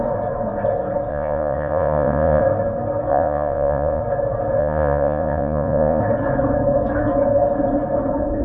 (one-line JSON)
{"title": "Friedelstr., Neukölln, Berlin - wastewater flow in tube", "date": "2014-08-24 13:55:00", "description": "Friedelstr. Berlin, ongoing construction site, iron wastewater tubes temporarily moved over ground, flow recorded with DIY contact mics.", "latitude": "52.49", "longitude": "13.43", "altitude": "43", "timezone": "Europe/Berlin"}